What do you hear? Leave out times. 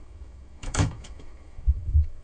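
A sliding closet door in an RV bedroom.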